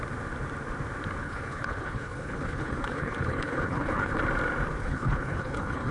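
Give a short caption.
Suzuki XF650 Freewind's single-cylinder four-stroke engine running under way, with wind rush on the chest-mounted camera's built-in microphone.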